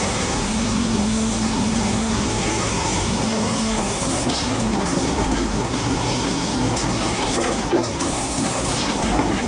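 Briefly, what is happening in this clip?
Small tractor's engine running close up with a steady rattle, its pitch shifting now and then as the front-end loader moves a log hanging on a chain.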